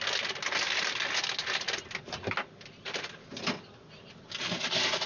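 Plastic food packaging crinkling and rustling as it is handled, with a couple of sharper clicks about two and a half and three and a half seconds in.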